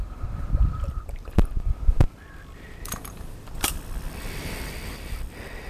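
Water sloshing as a person wades through a shallow stream. There are two sharp knocks about a second in, about half a second apart, and another a couple of seconds later.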